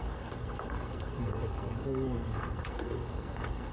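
White plastic spatula scraping and knocking in a nonstick wok while seafood is stir-fried, giving a few sharp clicks over a low steady hum. A faint, high, evenly pulsing chirp runs through it.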